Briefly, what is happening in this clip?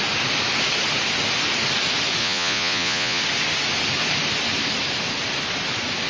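A tall, narrow waterfall plunging into a pool: a steady rush of falling water.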